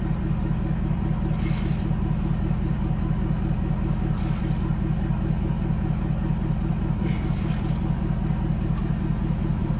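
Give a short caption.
An engine idling steadily throughout.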